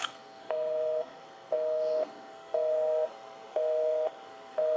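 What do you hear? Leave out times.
Rotary dial of a candlestick telephone being dialed: the dial is wound and spins back several times, clicking and whirring as it sends its pulses.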